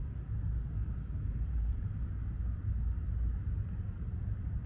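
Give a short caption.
Wind buffeting the microphone: an uneven low rumble that keeps flickering in gusts, over faint outdoor hiss.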